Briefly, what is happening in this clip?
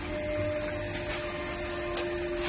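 Steady machine hum holding one constant pitch.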